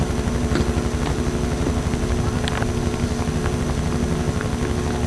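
Steady low rumble of wind buffeting the microphone, under a constant faint hum from the home camcorder itself, with a few faint scattered clicks.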